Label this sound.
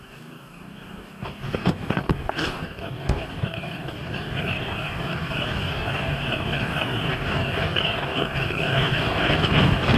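scooter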